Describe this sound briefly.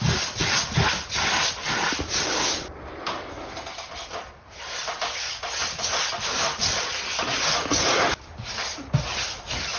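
Paintbrush bristles scrubbing back and forth across blue pine ceiling boards as tung oil is brushed on: runs of scratchy strokes broken by brief pauses.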